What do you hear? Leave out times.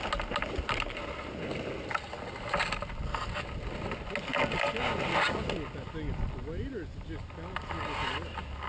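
Handling noise on a hang glider's control-bar camera: irregular knocks and clicks as the glider is moved, dry grass brushing the microphone, and wind noise.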